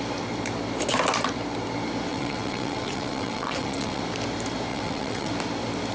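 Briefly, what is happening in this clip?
Steady background hum.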